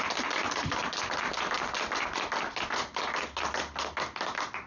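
Small audience applauding with many quick, overlapping hand claps, stopping just before the end.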